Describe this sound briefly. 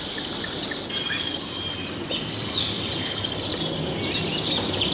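Forest ambience: many small bird chirps and insect calls over a steady background hiss.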